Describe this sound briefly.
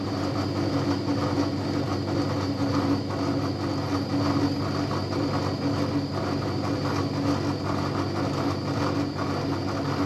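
Automatic axis milling machine running.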